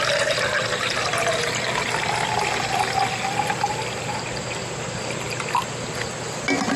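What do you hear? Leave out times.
Water being poured into a container.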